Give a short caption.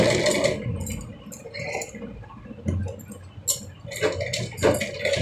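Sewing machine stitching a folded fabric strip, running steadily in two spells.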